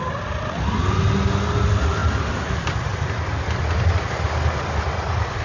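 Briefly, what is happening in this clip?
Model train running on the layout's track: a low rumble with regular sharp clicks.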